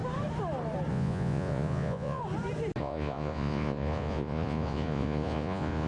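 For about three seconds, people's voices chatter over a steady low hum. After an abrupt change, a continuous rumbling follows: the Flying Turns bobsled coaster's cars rolling along their wooden trough.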